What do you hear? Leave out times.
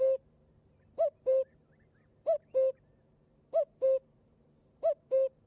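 Male common cuckoo calling its two-note "cu-ckoo".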